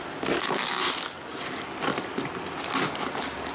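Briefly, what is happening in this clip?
Plastic packaging crinkling and a cardboard box rustling as a parcel is unpacked by hand, in many short irregular bursts.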